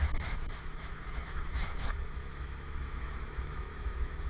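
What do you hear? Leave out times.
Wind buffeting the microphone of a camera on a moving motorcycle, over the steady hum of the motorcycle's engine and the hiss of tyres on a rain-wet road.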